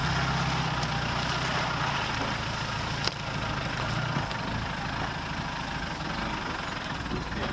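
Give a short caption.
Land Rover Defender's engine running at low revs as it crawls along a rough track, with a few sharp knocks and clicks from the vehicle over the bumps.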